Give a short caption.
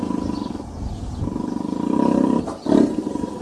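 Tiger roaring repeatedly.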